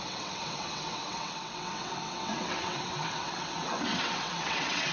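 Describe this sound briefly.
Automatic cistern flushing a row of ceramic Armitage Shanks Sanura urinals. Water rushes down the flush pipes into the bowls and drains away.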